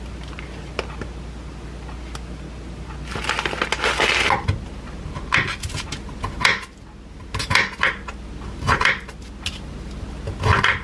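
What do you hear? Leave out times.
Sharp clicks and taps of a knife and kitchen scissors cutting cubed radish kimchi (kkakdugi) on a paper-covered wooden cutting board.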